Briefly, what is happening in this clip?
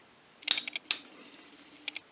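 Socket ratchet clicking in short quick runs as cylinder head bolts are run down and tightened, with a few louder single clicks in between.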